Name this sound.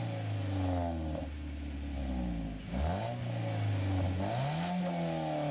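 car exhaust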